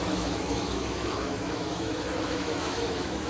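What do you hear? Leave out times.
A field of 410 winged sprint cars racing on a dirt oval, their methanol-fuelled 410 cubic-inch V8s running at high revs in a continuous drone that swells and fades as the pack circles the track.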